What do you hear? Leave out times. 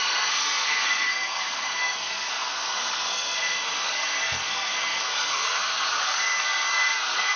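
Handheld hair dryer blowing steadily, a rush of air with a thin steady whine over it.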